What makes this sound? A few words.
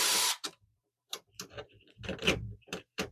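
cordless drill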